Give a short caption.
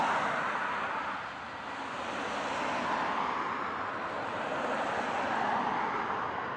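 Jet engines of a British Airways Airbus A319 on its take-off run and lift-off: a loud, steady rushing roar that swells and fades.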